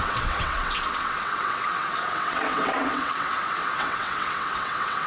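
Samosas deep-frying in hot ghee in a karahi: a steady sizzle, with a couple of light clinks about two and a half seconds in.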